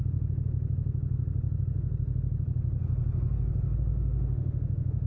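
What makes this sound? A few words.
motorcycle engine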